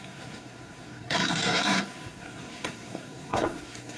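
Kitchen handling sounds: a mixing bowl is set down with a clatter and a short scrape about a second in, then a single sharp knock near the end as a utensil is picked up.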